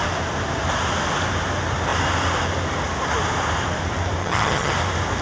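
Steady rushing spray of a water-show fountain's jets, with a low steady hum underneath.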